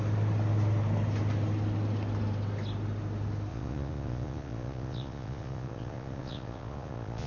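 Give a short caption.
Street traffic.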